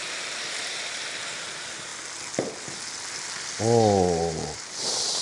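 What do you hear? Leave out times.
Blended red chili paste sizzling in hot oil as it is poured onto fried garlic and shallots in a frying pan and spread with a spatula.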